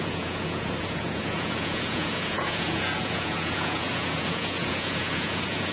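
Chopped fresh seasoning frying in hot oil in a pot, a steady sizzle, while a wooden spoon stirs it; one light knock about two and a half seconds in.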